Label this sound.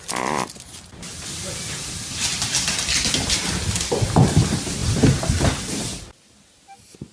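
dog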